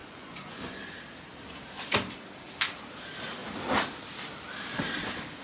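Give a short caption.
Blankets, throws and a cushion being pulled out from behind a sofa and handled: soft fabric rustling with about five separate short knocks and thumps.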